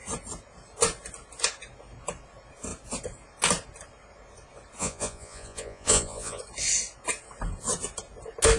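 X-Acto knife blade cutting around the top of an aluminium soda can: irregular sharp clicks and ticks as the blade works through the thin metal, with a short scrape about six and a half seconds in. Two louder snaps come just past halfway and near the end.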